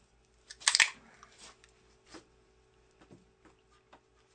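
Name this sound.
drink can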